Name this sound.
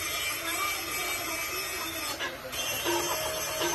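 spray can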